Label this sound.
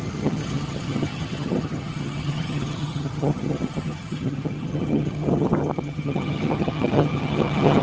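jet airliner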